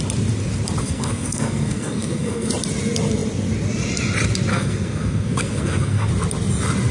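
Dog panting as it chases and leaps at a flirt-pole lure, with scattered light clicks. Underneath runs a steady low rumble of wind and street traffic.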